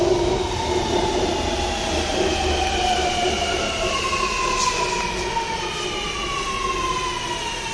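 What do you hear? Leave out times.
Sydney Metro Alstom Metropolis driverless train pulling into an underground platform and braking: a low rumble.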